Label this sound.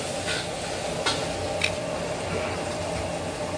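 parrot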